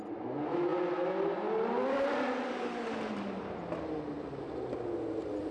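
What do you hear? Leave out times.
Vintage open-wheel race car engine revving hard.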